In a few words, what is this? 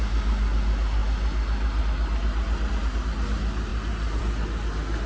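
boat engine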